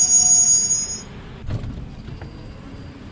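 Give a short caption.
WKD electric commuter train braking into a platform.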